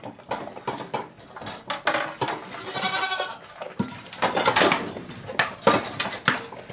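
A goat bleats once, a call lasting under a second about three seconds in, amid irregular knocks and clatter.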